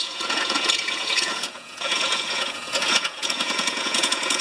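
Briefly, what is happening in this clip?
Bench drill press running with a step drill bit cutting through a steel plate: a steady motor whine over the grinding of the bit in the metal.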